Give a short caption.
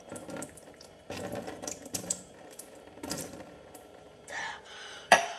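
Cold water poured from a metal cup over a face, splashing into a stainless steel sink in several bursts.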